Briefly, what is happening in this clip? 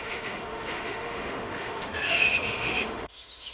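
A series of animal calls.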